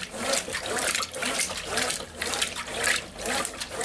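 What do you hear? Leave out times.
Brastemp Ative! BWP11 top-load washing machine agitating its load in the rinse water: rhythmic sloshing and churning of water and wet clothes in the tub, swelling and easing in a steady cycle.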